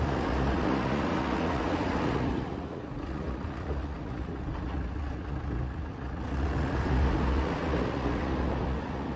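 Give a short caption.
Underground LHD loader's engine running close by, growing louder and easing off several times as the machine drives and works.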